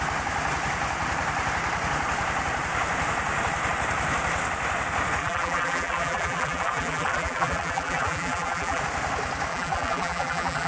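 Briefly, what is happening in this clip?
Diesel-driven corn sheller running steadily under load as corn is fed through its threshing drum, with shelled kernels pouring out, a continuous, unchanging mechanical din.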